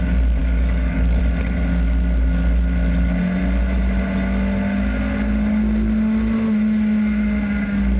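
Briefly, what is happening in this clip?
Hobby stock race car's engine at race pace, heard from inside the cockpit. It is loud.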